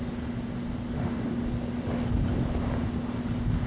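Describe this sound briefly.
A steady low mechanical hum with wind rumbling on the microphone.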